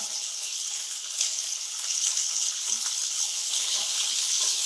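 Sliced shallots and green chillies sizzling in hot coconut oil in a pan as they are stirred with a wooden spatula: a steady high hiss with scattered crackles. It grows a little louder from about two seconds in.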